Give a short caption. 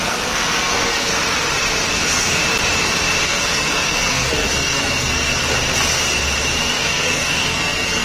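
Heavy cargo truck's diesel engine labouring as it crawls over a rough, rocky mountain track.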